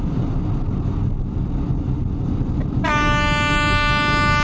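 Train running at speed with a steady low rumble; about three seconds in, the horn sounds one long, multi-toned blast.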